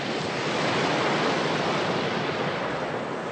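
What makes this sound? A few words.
water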